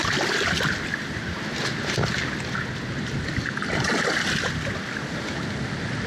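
Steady rush of river water with wind noise on the microphone, and a few brief splashes, about one and a half seconds in and again about three and a half seconds in, as a hooked brown trout is brought to the landing net.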